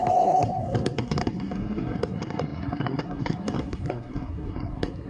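Aerial fireworks display: rapid crackling and popping of many shells bursting. Near the start a loud whistling tone holds for about a second and then drops away, and a shorter rising whistle comes near the end.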